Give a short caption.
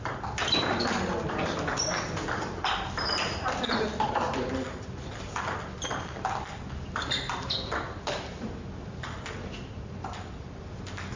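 Table tennis rally: a NEXY plastic table tennis ball clicking off paddles and bouncing on the table, many sharp ticks in quick, irregular succession with a short high ring.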